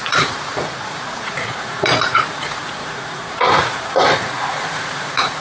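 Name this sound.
wok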